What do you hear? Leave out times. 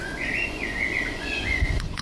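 Small songbirds chirping and singing in quick repeated phrases over a steady soft outdoor hiss.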